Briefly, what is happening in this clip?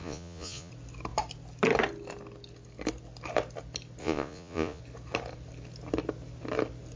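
Bar chalk being bitten and chewed: many sharp, crisp crunches at an uneven pace, over a low steady hum.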